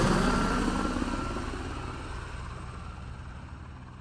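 Steady engine noise with a hiss over it, fading out gradually.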